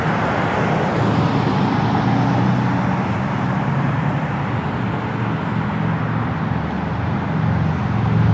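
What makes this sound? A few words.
traffic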